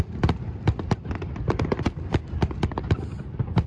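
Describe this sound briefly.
Fireworks display.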